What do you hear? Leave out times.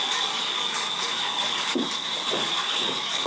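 Battery-powered plastic toy train running along plastic track, its small motor making a steady whirring hiss.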